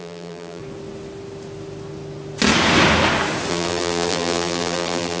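A consumer fireworks cake slice firing a fan of gold glitter comets: one sharp, loud bang about two seconds in as the comets are launched together, then the hiss and crackle of the burning comets, slowly fading. A steady low hum runs underneath before the bang.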